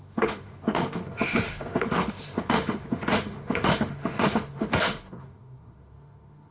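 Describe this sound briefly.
Craftsman push mower being rocked back and forth on its wheels.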